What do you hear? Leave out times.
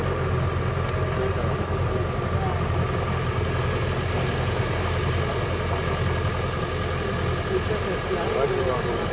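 Engine of an open-top utility vehicle running steadily at low speed on a dirt track, a constant low drone with road noise, heard from inside the open cab.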